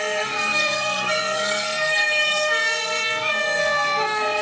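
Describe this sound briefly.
Many emergency-vehicle sirens sounding at once as a convoy of fire engines, police cars and vans drives past. They are two-tone hi-lo sirens, each stepping between two pitches and all out of step with each other, over passing traffic noise.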